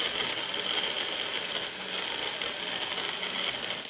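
Shimono personal blender's motor running at full speed, blending frozen banana, milk and chocolate into a smoothie, a steady high whine; it runs only while the cup is pushed down and cuts off suddenly just before the end.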